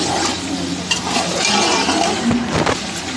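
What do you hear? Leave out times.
Boiled mutton pieces being stirred in hot ghee and masala in a metal pot.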